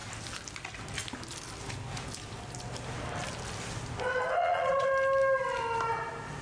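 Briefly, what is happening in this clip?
A metal ladle scraping and clicking against a plastic bucket as bait mash is stirred.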